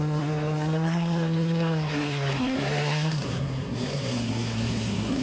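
Banger-racing car engines revving on a dirt track, the pitch rising and falling as the drivers work the throttle.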